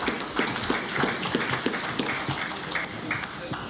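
Audience applauding: many hand claps together, thinning out near the end.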